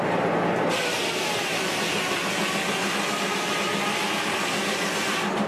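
Circular sawmill head saw cutting through a timber on the carriage. The cutting hiss starts sharply about half a second in and stops shortly before the end, over the steady hum of the running mill.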